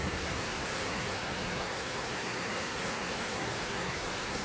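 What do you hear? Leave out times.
The many small electric rotors of an e-volo Volocopter multicopter whirring steadily in a hover, an even rushing noise.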